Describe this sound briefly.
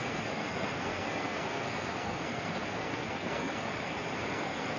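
Mountain stream rushing and splashing over boulders in a steady, loud roar of white water.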